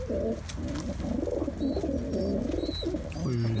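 Domestic pigeons cooing in a loft: repeated low, wavering coos, several overlapping, all through.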